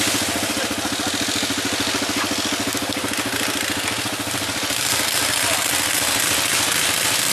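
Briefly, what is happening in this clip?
Can-Am Outlander ATV's Rotax V-twin engine revving hard in bursts while its wheels churn through deep mud, dropping back to a lower, steady run in between.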